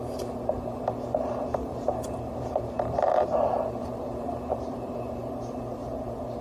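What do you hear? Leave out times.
Close-up chewing of crisp unripe mango slices.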